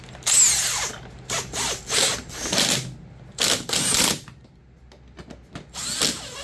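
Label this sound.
impact wrench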